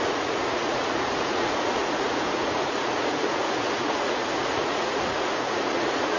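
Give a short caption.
River whitewater rushing and churning steadily through a play hole, an unbroken rushing noise.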